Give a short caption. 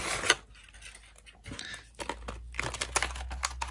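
Stiff clear plastic blister packaging crackling and clicking as it is handled.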